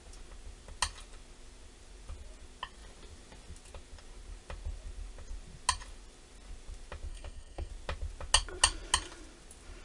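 Dental tool clicking and tapping against a glass work mat while mashing gold polymer clay into liquid clay. The clicks are scattered and sharp, with a quick run of several about eight and a half seconds in.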